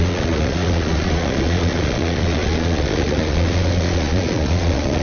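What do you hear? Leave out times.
Steady roar of a small waterfall and its fast, churning stream, swollen with rainwater, with a heavy low rumble and no change in level.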